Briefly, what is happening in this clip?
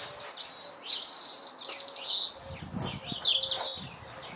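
Garden birdsong: several small birds chirping and singing in short, overlapping phrases, louder in patches.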